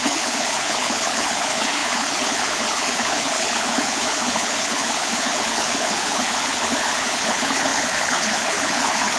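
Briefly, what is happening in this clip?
Small woodland waterfall.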